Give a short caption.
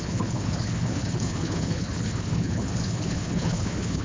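Boat engine running with a steady low hum, with water trickling and splashing against the hull.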